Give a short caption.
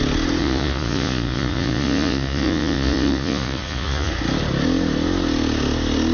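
Off-road motorcycle engine heard on board while racing, revving up and down as the rider accelerates, shifts and backs off the throttle.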